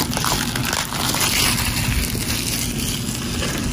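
Rustling and crinkling of packaging as a cardboard slipcover is slid off a plastic 4K Blu-ray case, with one sharp click about a second in.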